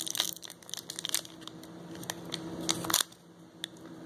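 Foil Pokémon trading card booster pack being crinkled and torn open by hand: a run of small crackles, with a louder one about three seconds in.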